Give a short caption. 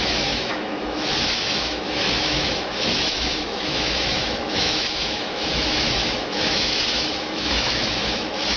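Paint roller on an extension pole rolling paint across a ceiling.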